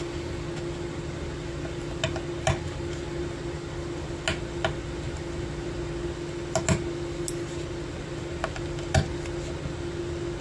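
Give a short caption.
Hand carving tools cutting and scraping into a wood-burned red oak plaque, taking off the charred surface layer: scattered sharp clicks and short scrapes.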